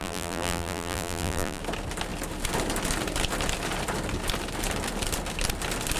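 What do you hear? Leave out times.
Heavy rain falling on a car's roof and windshield, heard from inside the car as a loud, dense, unbroken stream of drops.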